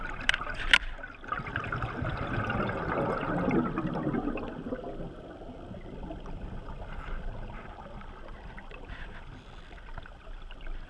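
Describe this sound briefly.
Scuba diver breathing underwater through a regulator.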